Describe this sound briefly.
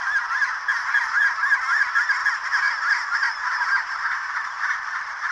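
Chinstrap penguin colony calling: a dense chorus of many birds calling at once, overlapping without pause.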